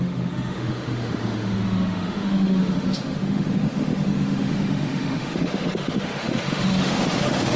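1997 Camaro SS's LT1 V8 running through an SLP LoudMouth cat-back exhaust as the car drives up at low, steady speed, getting louder as it passes close by near the end.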